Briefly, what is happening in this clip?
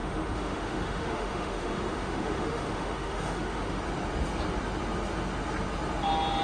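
Yurikamome 7500-series rubber-tyred automated guideway train running steadily, heard from inside the front of the car.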